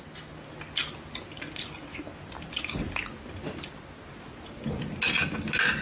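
Close-miked chewing with small wet mouth clicks and smacks, then louder rough scraping of cutlery against a dish about four and a half seconds in.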